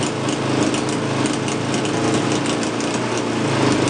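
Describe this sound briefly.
Homemade band sawmill powered by a V-twin motorcycle engine, running steadily under load as the blade cuts lengthwise through a large log.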